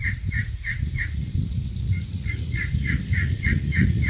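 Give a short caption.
Turkey pot call with an elm pot and a crystal-over-slate surface, played by drawing a striker across it: runs of quick, evenly spaced rasping yelp-like notes, in five series with short pauses between. A steady low rumble lies underneath.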